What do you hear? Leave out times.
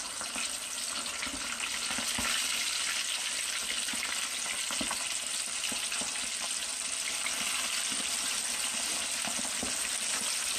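Dredged chicken thighs deep-frying in oil at about 375–380°F in a wok.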